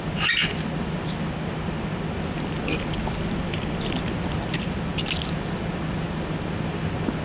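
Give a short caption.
Nestling songbirds begging.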